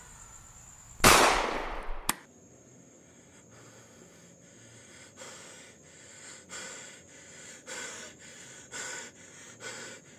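A single loud gunshot bang about a second in, ringing for about a second before cutting off sharply. Then comes faint heavy breathing, several ragged breaths, over a steady high hiss.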